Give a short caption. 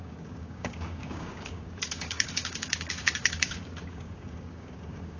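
Small plastic clicks and taps from paint bottles being handled and set down on a workbench.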